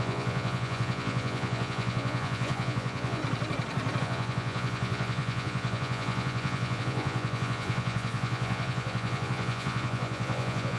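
An engine idling steadily, with a fast, even pulse.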